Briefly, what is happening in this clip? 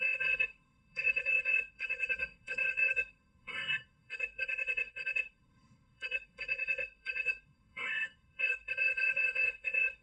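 Morserino-32 Morse code trainer sending three-character call signs as groups of beeps through its small built-in speaker, each group echoed back on an iambic paddle in the same sidetone.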